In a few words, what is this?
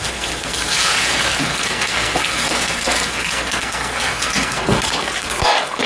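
frying eggs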